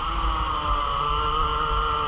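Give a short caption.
Two-stroke kart engine heard onboard at racing revs.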